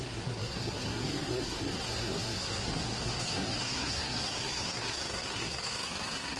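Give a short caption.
A trailer-mounted engine set, such as a portable generator, running steadily with a constant low hum.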